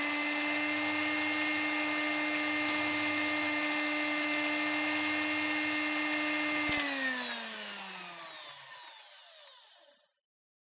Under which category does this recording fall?
Sound effects > Objects / House appliances